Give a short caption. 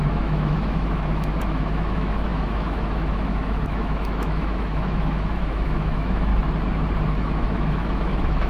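Steady background hiss with a constant low electrical hum, and a few faint clicks scattered through it.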